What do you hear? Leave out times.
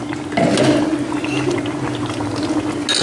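A spatula scraping ground tomato purée from a bowl into an aluminium cooking pot.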